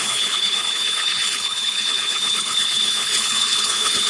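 Cordless drill driving a large hole saw into a wooden board: a steady high-pitched motor whine that wavers slightly, over the rapid chatter of the saw teeth cutting. The hole saw's centre pilot bit is bent.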